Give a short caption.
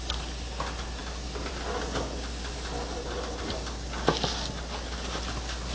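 Raw beef burger patties sizzling and crackling on the hot grates of a gas grill, with a few sharper ticks along the way.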